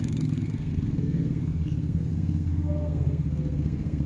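Street traffic dominated by a steady engine hum close by, with motorcycles among the vehicles moving past. There is a brief clatter in the first half second.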